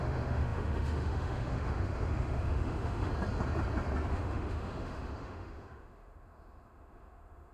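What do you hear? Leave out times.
A CSX GE diesel freight locomotive sounds its multi-note air horn in two long blasts.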